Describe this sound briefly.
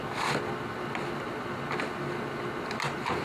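Light clicks and taps of cable plugs and plastic being handled as cables are plugged into an opened Mac Mini.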